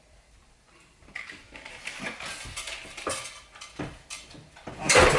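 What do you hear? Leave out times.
Small metal clinks, clicks and rattles as the clutch shroud is fitted over a Predator 212cc engine's variable clutch and its bolts are started by hand and with a small wrench.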